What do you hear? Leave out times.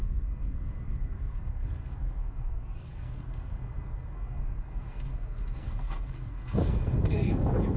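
Steady low road and engine rumble inside a moving car's cabin.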